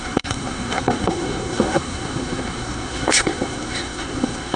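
Metal pocket watch case handled by hand: a sharp snap right at the start as the case back is pressed, then irregular light clicks and knocks of the Elgin watch's case against the fingers and the tabletop, with a louder cluster about three seconds in.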